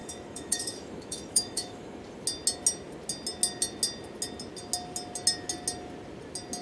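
Metal neck bell on a grazing water buffalo clinking irregularly, several light strikes a second, some strokes ringing on briefly.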